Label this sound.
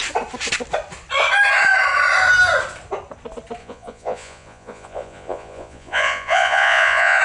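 rooster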